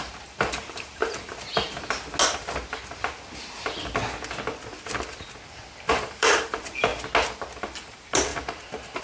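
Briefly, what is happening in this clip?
Two metal forks pressing and spreading cornmeal dough in an oiled aluminium baking tray, their tines clicking and scraping on the metal.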